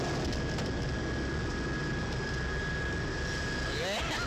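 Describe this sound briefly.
Turbine engine and rotor of a tour helicopter running steadily, heard from inside the cabin: a steady high whine over loud low noise. Voices break in now and then.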